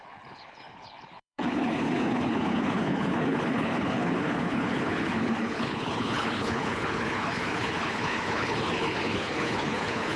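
A freight train of open box wagons passing close by, making a loud, steady rumble of wheels on rail. A fainter train sound is cut off by a brief silence about a second in, and the close, loud passing starts abruptly after it.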